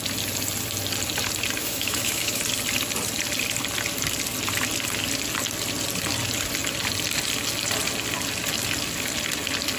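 Pork rolls and tofu frying in shallow hot oil in a wok: a steady sizzle with many small crackling pops, as they are re-fried to heat through.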